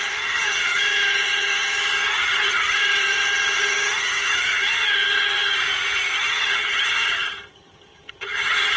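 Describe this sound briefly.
Two-stroke chainsaw at high revs cutting off pine limbs, its pitch dipping and wavering as the chain bites.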